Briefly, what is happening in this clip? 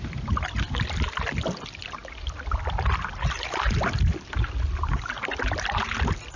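Tandem canoe paddling on a lake: paddle blades dipping and pulling through the water in an unhurried stroke rhythm, with splashes and water trickling off the blades.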